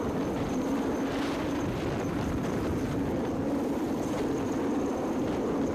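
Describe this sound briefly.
Chinese Navy helicopter hovering low overhead: a loud, steady rotor and turbine din with a thin high whine.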